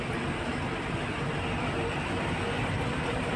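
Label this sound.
bus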